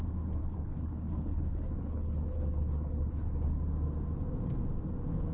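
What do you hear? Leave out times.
2001 Mini One R50's 1.6-litre four-cylinder petrol engine and tyre noise heard from inside the cabin while driving: a steady low drone with road noise over it. The engine note steps up or down a few times.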